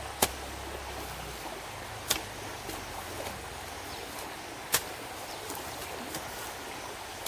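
Hoe chopping into muddy soil: three sharp strikes a couple of seconds apart, with a few fainter knocks between.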